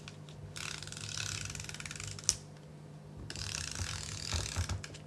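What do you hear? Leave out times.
Handheld adhesive tape runner drawn along the back of a sheet of paper in a few short strokes, its roller clicking rapidly.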